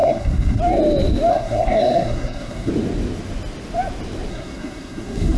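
A pack of beagles baying on a rabbit's trail: a string of bending, overlapping bays, the hounds giving voice as they run the scent.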